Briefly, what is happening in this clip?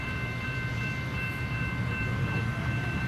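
Steam locomotive whistle on the K190 and A2 986 steam train.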